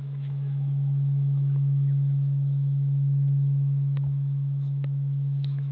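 Large bell humming after being struck with a hammer: one steady low tone that swells over the first second or so and then holds.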